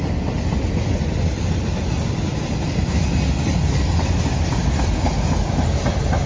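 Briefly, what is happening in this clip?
Freight train cars rolling past.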